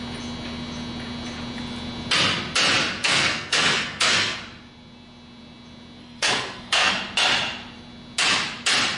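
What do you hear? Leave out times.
Hammer blows on the front brake and spindle parts of a 1956 Ford F100 while the old drum brakes come off: a few scattered strikes.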